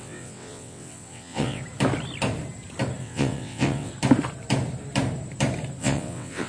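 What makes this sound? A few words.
digging tool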